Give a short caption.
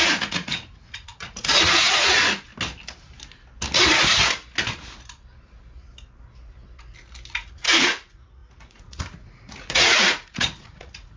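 Packing tape screeching off a handheld tape gun as a cardboard shipping box is taped shut.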